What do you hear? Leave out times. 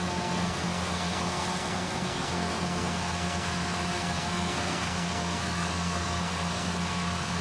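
Kubota DC93 combine harvester's diesel engine and threshing machinery running steadily under load while it cuts rice in boggy mud, a constant low drone.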